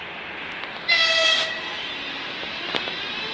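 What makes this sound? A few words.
train horn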